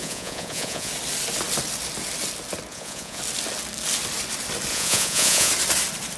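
Plastic bag crinkling and rustling as it is shaken out, loudest near the start and again about five seconds in, with a few light ticks between.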